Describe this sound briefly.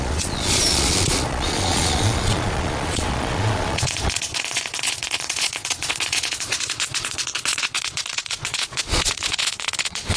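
Universal 'Rub It Crackle' friction-lit crackling stick (white-phosphorus item), held in the fingers.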